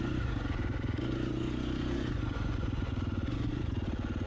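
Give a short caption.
Dirt bike engine heard from the rider's onboard camera, running hard, its note rising and falling as the throttle opens and closes through the trail's turns.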